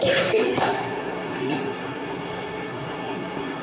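A girl coughing: a quick run of about three coughs, a third of half a second in and over within a second.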